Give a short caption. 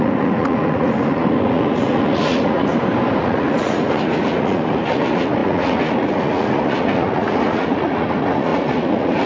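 Electric-hauled passenger train of air-conditioned coaches passing close across a girder bridge. Its wheels clatter steadily over the rail joints in a rapid run of clicks.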